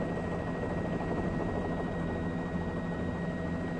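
Steady helicopter cabin noise, engine and rotor drone with a thin steady whine, heard through the news helicopter's open microphone link.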